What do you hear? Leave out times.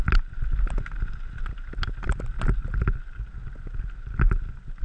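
Mountain bike rolling over a rocky gravel trail: a constant, irregular clatter of knocks and rattles as the bike shakes over loose stones, over low wind rumble on the microphone.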